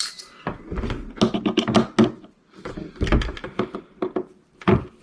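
Irregular small clicks, taps and knocks of a screwdriver and steel screws being handled against a metal airsoft gearbox shell as its screws are taken out.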